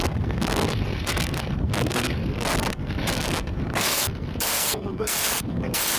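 Heavy wind buffeting on the microphone of a camera carried by a speed skater, a constant low rumble with a hissing rasp that pulses about two to three times a second, louder in the second half.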